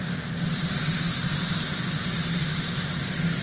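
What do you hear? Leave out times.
Marine One, a Sikorsky VH-3D Sea King helicopter, sitting on the ground with its turbine engines running: a steady engine noise with a constant high-pitched turbine whine.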